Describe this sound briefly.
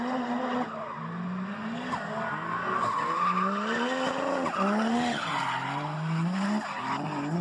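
BMW 3 Series drift car's engine revving up and down over and over.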